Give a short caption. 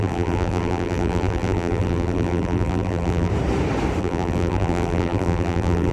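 R46 subway car running on the rails, heard from inside the car: a steady rumble and rattle of wheels and car body.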